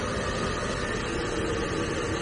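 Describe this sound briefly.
Handheld hair dryer running steadily, blowing air over a French bulldog's coat to dry it after a bath.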